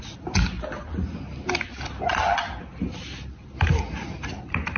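Batteries being pressed into the battery compartment of a Sony Bravia TV remote: a series of small, sharp plastic clicks and knocks, with a short scrape a little over two seconds in.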